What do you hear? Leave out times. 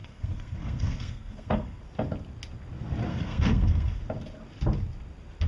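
Heavy wooden shipping crate holding a 450-pound milling machine being walked across a deck by tilting and pivoting it: a series of irregular wooden knocks and thuds.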